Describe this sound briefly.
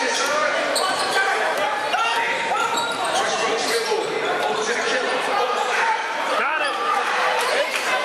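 Basketball game in a large gym: a ball bouncing on the hardwood court among many short knocks, with voices of players and spectators throughout, echoing in the hall.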